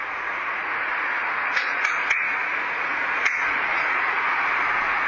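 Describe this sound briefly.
Loud, steady rushing noise that grows gradually louder.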